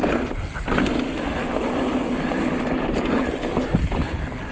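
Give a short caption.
Hardtail mountain bike rolling along a dirt trail: steady rolling and rushing noise, with frequent rattles and knocks from the bike over bumps.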